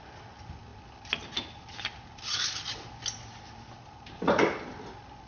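Small metallic clicks and a short rattling scrape from brake parts being handled at a car's rear wheel, with a duller handling noise about four and a half seconds in.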